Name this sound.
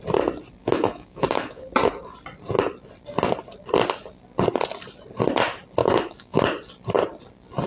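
chewing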